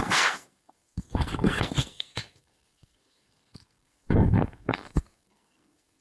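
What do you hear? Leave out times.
Handling noise from the recording device being picked up and moved: three short bouts of rubbing and knocking against the microphone, with dead silence between them.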